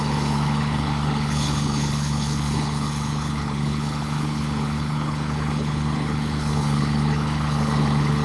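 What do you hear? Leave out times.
Steiner 430 tractor's engine running steadily while the machine is driven slowly.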